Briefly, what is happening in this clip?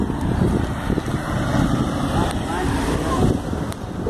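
Wind buffeting the microphone of a camera riding on a moving bicycle: a steady low rumble that rises and falls with the airflow.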